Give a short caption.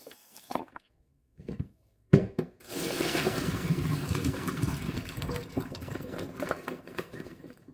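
Kitchen faucet running into a plastic bowl of cut potato sticks in a stainless steel sink, the water splashing as it fills the bowl to rinse the starch off.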